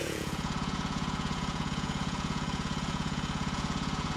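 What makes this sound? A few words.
sawmill engine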